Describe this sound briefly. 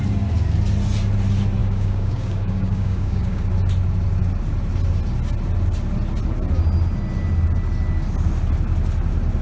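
A Volvo B7RLE bus's diesel engine and ZF automatic gearbox heard from inside the cabin: a steady low drone.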